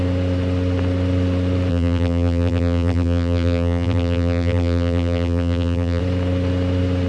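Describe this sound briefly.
A steady low hum made of several fixed tones.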